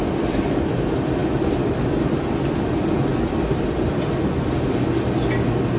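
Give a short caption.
Steady low hum with an even background haze and a few faint light ticks.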